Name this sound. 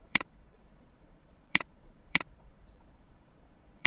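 computer mouse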